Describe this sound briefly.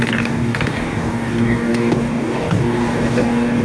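Electric trolling motor on a bass boat humming steadily, holding the boat over a brush pile.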